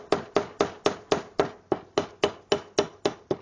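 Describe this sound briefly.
Knife blade working green wood.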